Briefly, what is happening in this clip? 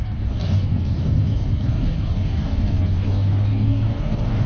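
Engine and road noise inside the cab of an old truck being driven: a steady low drone that swells and eases with the throttle.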